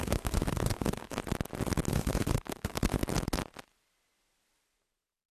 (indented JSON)
{
  "title": "Walking Holme Crackle",
  "date": "2011-04-19 02:31:00",
  "description": "Hanging a hydrophone in the jet of water.",
  "latitude": "53.56",
  "longitude": "-1.83",
  "altitude": "221",
  "timezone": "Europe/London"
}